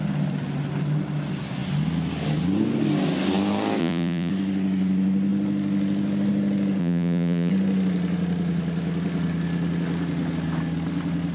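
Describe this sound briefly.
Range Rover's 3.9-litre V8, with automatic gearbox, driving under load through mud and getting louder as it approaches.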